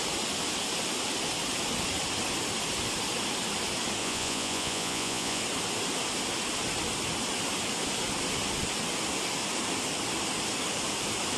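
Water gushing steadily out of a sluice gate and splashing into a shallow concrete channel, a continuous even rush.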